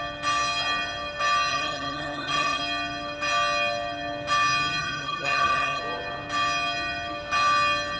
Soundscapes > Urban
250810 060136 PH Church bell ringing for early mass in Balayan
Church-bell ringing for early Mass in Balayan. I made this recording at about 6AM, in front of the old church of balayan (Immaculate Conception Parish Church), in Batangas province, Philippines. In the background, the atmosphere of the small town, with traffic and people talking. Recorded in August 2025 with a Zoom H5studio (built-in XY microphones). Fade in/out applied in Audacity.
ambience, atmosphere, Balayan, bell, church, church-bell, field-recording, honking, horn, Mass, morning, people, Philippines, soundscape, town, traffic, urban, vehicles, voices